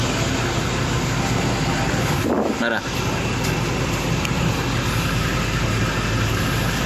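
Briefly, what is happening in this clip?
A vehicle engine idling, a steady low drone heard from inside the cabin during refuelling.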